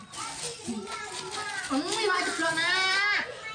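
Speech: high-pitched voices talking, too unclear for words to be made out, with a longer rising-and-falling call in the second half.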